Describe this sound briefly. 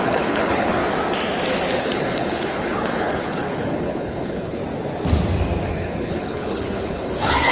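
Table tennis balls clicking off bats and tables across a large sports hall, over a steady murmur of voices.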